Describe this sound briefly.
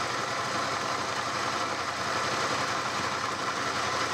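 Bridgeport milling machine's end mill cutting a slot into a metal block, taking about thirty thousandths per pass.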